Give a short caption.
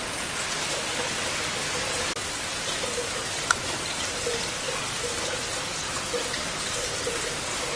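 Steady rain falling on surfaces.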